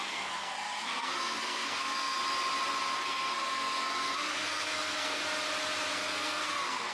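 Four electric motors of a radio-controlled B-17 model spinning their propellers near full throttle: a loud, steady whine of several close pitches. The pitch dips briefly about half a second in, shifts again midway, and starts winding down near the end as the throttle is pulled back.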